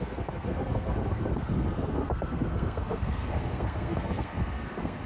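Wind buffeting the microphone: an irregular, gusty low rumble with no steady tone.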